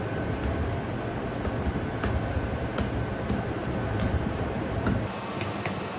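Typing on a compact keyboard with round keycaps: irregular, scattered key clicks, faint over a low steady hiss.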